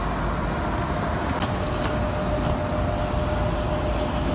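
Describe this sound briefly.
City street traffic.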